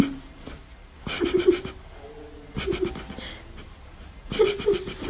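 Domestic cat giving four short, raspy, low-pitched meows about a second and a half apart while its chin is being scratched.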